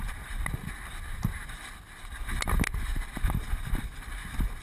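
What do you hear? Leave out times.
Low rumble and irregular sharp knocks and rattles from a GoPro Hero2 strapped to a running dog's harness as it jostles, with wind buffeting the microphone.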